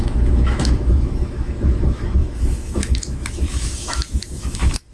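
Fingers picking and crinkling at small plastic packaging on a tiny toy figure, light clicks and a patch of crinkle in the middle, over a steady low rumble. The sound cuts out briefly near the end.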